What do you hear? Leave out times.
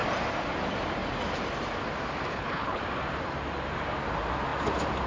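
Road traffic: cars passing on a town street, their tyre and engine noise steady.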